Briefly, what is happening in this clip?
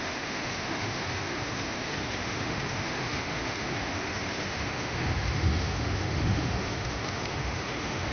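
Heavy rain falling steadily, splashing into standing water on a paved yard.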